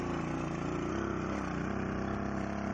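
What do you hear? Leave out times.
Bashan 250 cc quad's engine running under throttle.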